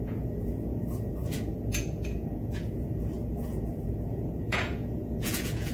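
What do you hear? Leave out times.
Kitchen handling sounds: light taps and clicks as a fish head is moved about on crinkled aluminium foil.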